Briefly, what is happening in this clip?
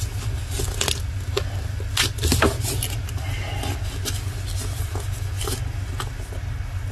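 A cloth diaper being fastened onto a vinyl reborn doll: about a dozen sharp, separate clicks at irregular intervals, with faint handling rustle between them.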